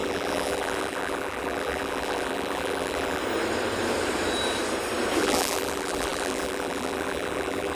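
City bus heard from inside the cabin while driving: steady engine and road noise, with a brief louder rush of noise about five seconds in.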